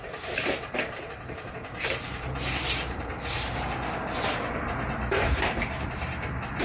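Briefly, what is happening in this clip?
Kitchen handling noises: scattered small clicks.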